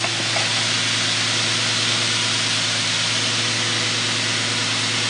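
Infiniti G37's 3.7-litre V6, fitted with long-tube intakes, idling steadily.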